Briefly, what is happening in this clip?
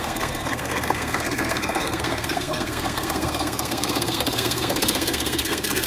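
Antique belt-driven corn husking machine running with a steady, rapid mechanical clatter as cornstalks are fed into it.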